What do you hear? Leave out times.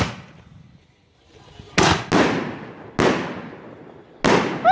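Consumer aerial fireworks going off.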